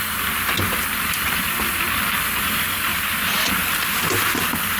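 ROPA Maus 5 sugar beet loader running steadily as it picks up and conveys beets, with a few sharp knocks, one about a second in and several near the end.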